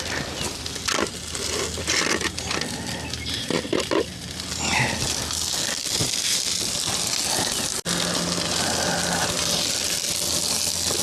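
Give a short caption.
Sausages sizzling in a pan on a camp stove.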